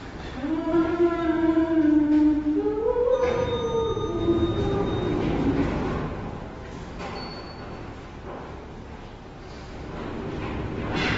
Poznan, Fredry street, Grand Theater - practice
recorded in one of the corridors of the Grand Theatre in Poznan. Orchestra member practicing their instrument. A few employees walk across the corridor giving me suspicious looks. One of them sings a little tune. (sony d50)
Poznań, Poland, 9 June 2018